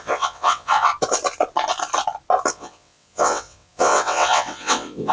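Dry seasoning (thyme, garlic powder, salt and black pepper) being mixed in a small glass bowl: faint, quick, irregular light scraping and clicking, with a short pause partway through.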